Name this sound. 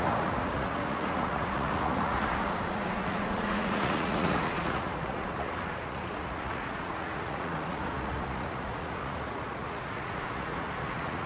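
jet airliner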